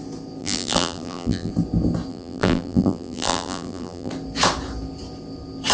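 Kitchen knife slicing through a potato and knocking on a wooden cutting board: about five sharp cuts roughly a second apart, with softer ticks between them.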